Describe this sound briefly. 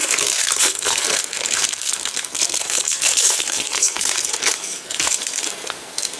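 Foil wrapper of a Prizm trading-card pack crinkling as it is torn open and handled.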